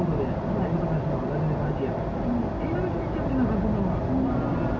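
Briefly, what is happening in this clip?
Car cruising at highway speed heard from inside the cabin: steady road and engine noise, with muffled, low talking running underneath.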